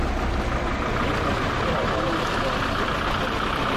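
Vehicle engines idling and traffic moving on a wet road, with indistinct voices of people around; it grows a little louder towards the end.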